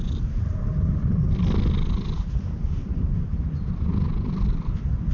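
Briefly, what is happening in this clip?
Black-and-white cat purring steadily and continuously close up while it is stroked.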